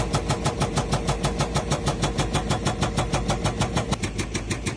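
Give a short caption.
Excavator-mounted hydraulic breaker hammering rock with rapid, even blows over the excavator's diesel engine.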